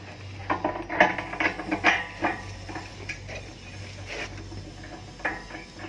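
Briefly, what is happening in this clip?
Irregular metal clinks and knocks as steel parts of a concrete hollow block machine's mould are handled and set in place, over a faint steady low hum.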